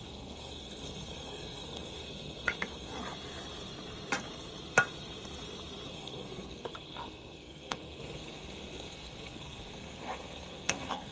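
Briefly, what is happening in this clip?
Metal spatula stir-frying snail meat and long green vegetables in a wok over a steady sizzle. The spatula clinks and scrapes sharply against the pan at irregular moments.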